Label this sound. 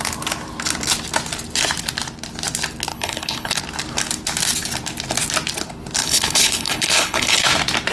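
booster pack wrapper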